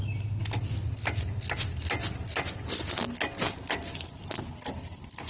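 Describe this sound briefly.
Hand ratchet clicking in quick, uneven strokes while a bolt is turned during an engine torque mount replacement.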